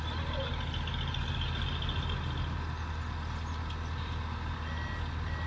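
Heavy diesel machinery running with a steady low drone. Near the end a reversing alarm beeps about three times, typical of the loaded dump truck backing up.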